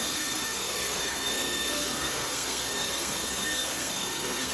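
Cordless stick vacuum cleaner running steadily: a faint, even hiss with a thin, steady high whine over it.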